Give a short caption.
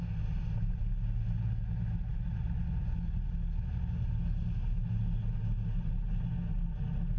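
Vehicle engine running steadily under way.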